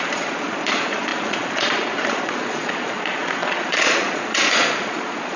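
Light metal clicks and taps as a dining table's black wire support frame and its small screws and nuts are fitted by hand to a wooden leg, with two louder clatters about three and a half and four and a half seconds in.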